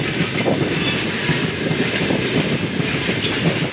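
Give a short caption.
Open gondola wagons of a long, heavy freight train rolling past close by: a steady rumble with wheels clacking over the rail joints.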